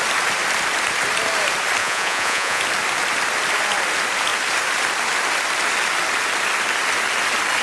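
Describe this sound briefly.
A large concert-hall audience applauding in a long, steady ovation, with a few faint shouts now and then.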